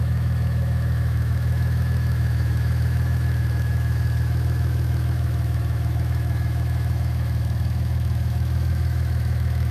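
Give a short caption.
Audi 2.8 V6 biturbo engine idling steadily on newly fitted Maxpeedingrods GT28/71 turbochargers, on its first run after the turbo swap.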